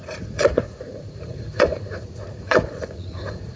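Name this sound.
shovel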